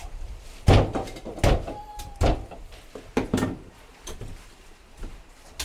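Several sharp chopping thunks, a second or so apart and loudest about a second in: a blade hacking open a young coconut for buko juice.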